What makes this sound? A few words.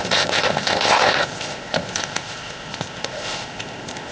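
power driver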